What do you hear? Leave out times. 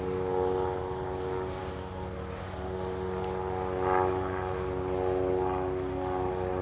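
Cessna 172 single-engine propeller airplane on landing approach: a steady engine-and-propeller drone that grows louder as it comes closer.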